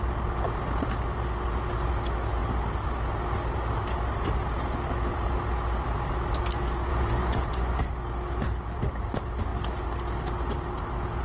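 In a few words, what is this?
door panel clips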